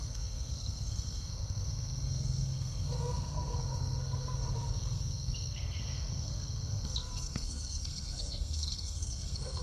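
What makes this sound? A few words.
rooster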